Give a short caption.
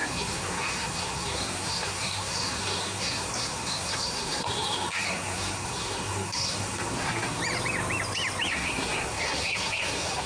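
Mallard ducklings peeping: runs of quick, high chirps repeated throughout over a steady low background hum.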